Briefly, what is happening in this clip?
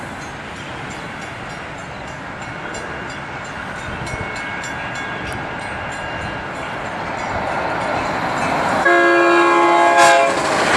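A Metra commuter train pushed by an F40PH diesel locomotive at its rear runs through the station.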